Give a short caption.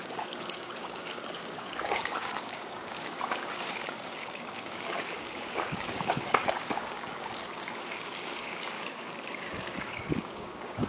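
Water splashing and sloshing as a small dog paddles through a swimming pool.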